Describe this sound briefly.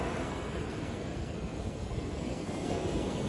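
Ocean surf breaking and washing up a sandy beach.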